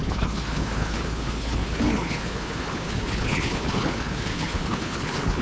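River rapids rushing and splashing against an inflatable raft, a steady loud rush of whitewater mixed with wind buffeting the microphone.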